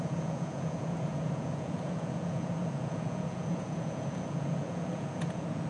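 Steady hum of a running DEC PDP-11/70 minicomputer and its disk drive, idling with no test yet under way. A single faint click comes about five seconds in.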